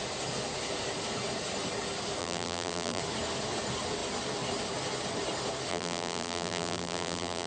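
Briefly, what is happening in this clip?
Stronghold coffee roaster running, green beans tumbling in its rotating drum over a steady fan hiss.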